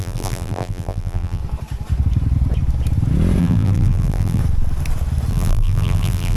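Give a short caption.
Dirt bike engine running at low revs on a rough trail, getting louder through the stretch.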